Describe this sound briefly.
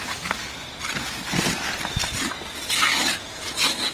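A cow's hide being worked free from the carcass by hand: scattered rustling, tearing and knocking noises with a few sharp clicks.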